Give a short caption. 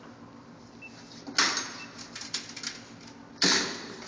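Payphone handset and hook handled, making four sharp clunks with a short ringing tail.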